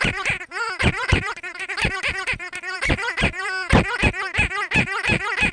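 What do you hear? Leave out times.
Pink squeaky dog toy squeezed over and over by hand.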